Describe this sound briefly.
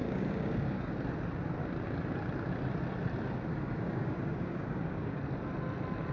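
Small motorcycle engines running in dense traffic, with steady road noise, heard from a motorcycle riding along among them.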